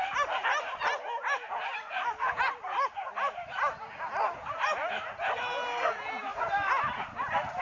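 A pack of hunting dogs yelping and baying, many high calls overlapping several times a second.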